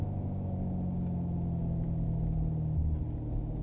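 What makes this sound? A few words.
car engine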